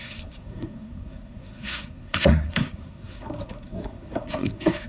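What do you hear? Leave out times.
Oracle cards being slid off a deck and laid on a wooden table: faint swishes of card rubbing on card with light taps.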